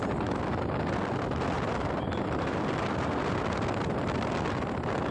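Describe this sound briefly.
Wind rushing past the open side window of a moving vehicle, mixed with road and engine noise, as one steady, loud, even noise.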